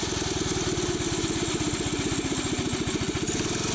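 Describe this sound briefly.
Tillotson 212cc single-cylinder engine, governor removed, running while its new Tillotson TCT carburetor is tuned.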